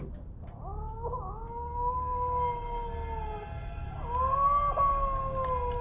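Two long, drawn-out wails, each sliding slowly down in pitch. The first begins about a second in and the second about four seconds in.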